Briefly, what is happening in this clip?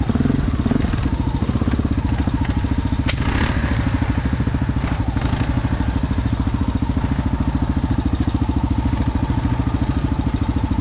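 Sport quad's engine running steadily at trail-riding pace, close to the microphone.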